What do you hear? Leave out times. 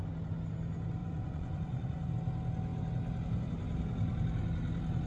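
Diesel engine of a 2015 Kobelco SK75SR-3E 7.5-tonne excavator idling steadily, at an even pitch with no revving.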